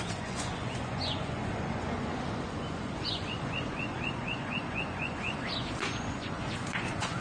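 Outdoor ambience with a bird chirping: scattered short falling notes and a quick run of about ten, roughly four a second, near the middle. A single sharp click about five and a half seconds in, the loudest sound, and two smaller clicks about a second later.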